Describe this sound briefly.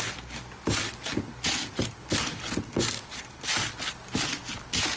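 Crunchy slime being pressed and squeezed by hand: a dense run of crisp crackles and snaps. First a tray of crispy-topped slime is pressed.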